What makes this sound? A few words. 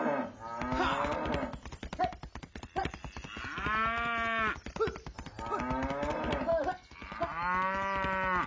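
cow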